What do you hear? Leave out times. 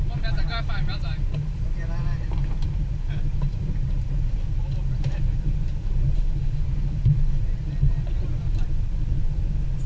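Steady low rumble of wind and water around a small open boat at sea.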